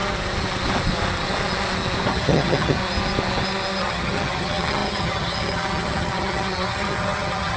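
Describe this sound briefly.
3DR Solo quadcopter hovering close by, its propellers giving a steady whine of several tones that wavers as the motors fight gusty wind, with wind buffeting the microphone.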